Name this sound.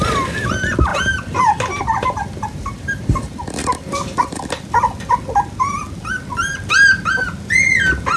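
puppy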